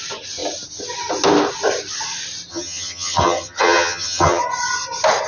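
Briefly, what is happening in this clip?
Whiteboard duster wiping marker off a whiteboard: faint rubbing strokes, with half a dozen short knocks of the duster against the board.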